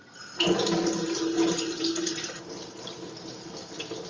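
Water running from a tap into a sink. It comes on suddenly about half a second in and is loudest at first, then settles to a steady rush.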